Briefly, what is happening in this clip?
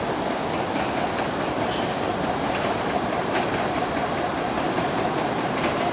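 EMD G16 diesel-electric locomotive's two-stroke V16 engine running steadily as it approaches on the yard tracks, under an even background hiss.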